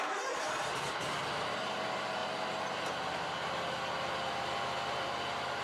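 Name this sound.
mower engine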